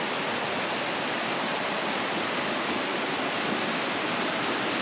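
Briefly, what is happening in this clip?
Fast-flowing mountain creek rushing over rocks in whitewater rapids.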